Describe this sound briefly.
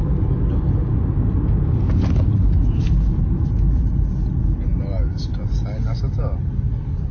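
Steady low road and engine rumble heard inside the cabin of a moving car.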